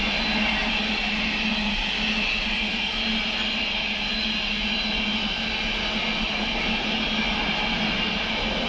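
Intermodal container freight train's wagons rolling past on the rails, a steady running noise of wheels on track with a low steady drone underneath.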